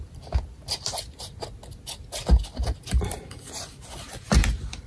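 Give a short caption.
Glue stick rubbed back and forth across paper: dry scratchy strokes with small clicks and taps against the table.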